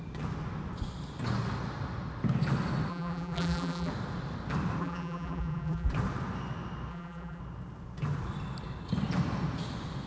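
Squash ball struck by rackets and rebounding off the walls of a glass court during a rally: sharp knocks at roughly one a second, with short high squeaks of shoes on the court floor between them.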